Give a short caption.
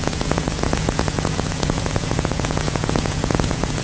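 Crackling static: dense, irregular clicks over a steady low hum and hiss, the noise of an old recording transfer.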